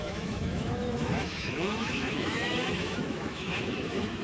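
Several youth motocross bikes ridden around the track, their engine notes overlapping and repeatedly rising and falling as the riders open and close the throttle.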